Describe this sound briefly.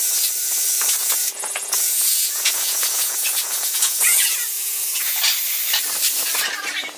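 A power tool sanding wood with a sandpaper strip.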